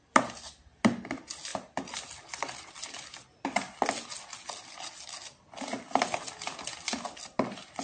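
Hand utensil stirring flour into a thick cake batter in a plastic bowl, making quick, irregular scraping and knocking strokes against the bowl with a few short pauses.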